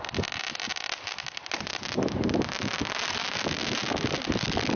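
A party popper packed with crackling balls and other category 1 fireworks going off: a dense run of rapid crackles and small pops that grows thicker and louder about two seconds in.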